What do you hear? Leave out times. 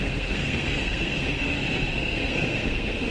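Freight train of tank cars rolling steadily past: a low rumble of wheels on rail with a steady high-pitched ring over it.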